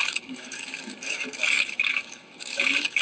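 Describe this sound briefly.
Many camera shutters clicking rapidly in dense, overlapping bursts, as from a pack of press photographers shooting continuously.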